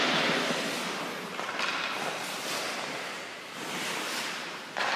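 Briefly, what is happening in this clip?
Goalie's skate blades scraping and carving the ice in sudden pushes and stops: four sharp scrapes, each trailing off.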